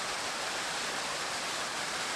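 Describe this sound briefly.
Steady rush of water from a rocky rainforest creek and waterfall.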